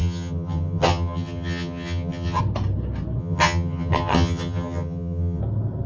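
Several sharp clicks and knocks of small plastic toiletry items being handled at a bathroom sink, over a low steady hum.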